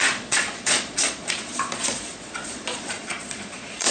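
A tarot deck being shuffled and handled: a run of light, crisp card clicks, quickest in the first second and a half and then fainter and sparser.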